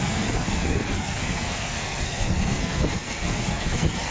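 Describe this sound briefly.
Thunderstorm wind and heavy rain.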